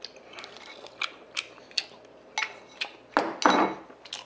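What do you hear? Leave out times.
Close-miked chewing and wet mouth clicks of a man eating spoonfuls of sundae gukbap, Korean soup with blood sausage, pork and rice, irregular and continuous.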